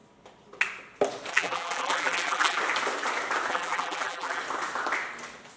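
Audience applauding: a few scattered claps, then dense clapping for about four seconds that dies away near the end.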